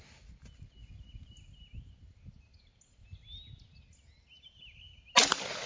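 A single 9mm pistol shot from a Glock, about five seconds in: a sharp, loud report with a short fading tail. It fires a hot handload of 5.3 grains of CFE Pistol under a 124-grain bullet, above the published Hodgdon maximum.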